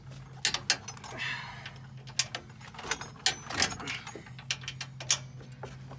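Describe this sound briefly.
Irregular metallic clicks and clinks of a wrench and socket on the Jeep's steering box mounting bolts as they are brought to torque, over a low steady hum.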